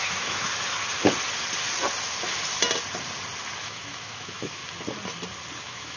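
Spiced onions sizzling hard in a hot kadai over a wood fire, with a flat spatula stirring and knocking against the pan a few times. The sizzle eases off about three and a half seconds in.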